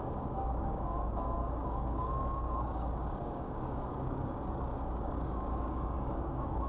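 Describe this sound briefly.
Steady road and engine noise inside a car's cabin, cruising at highway speed.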